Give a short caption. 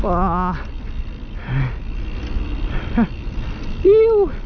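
Wind rushing over the ride camera's microphone and mountain-bike tyres rolling over a gravel trail, coasting without pedalling.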